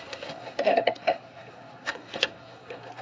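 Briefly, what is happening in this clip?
Irregular clicks and small metal clinks of a box-end wrench working a fitting on a truck's power steering pump, with a few quick clusters of taps.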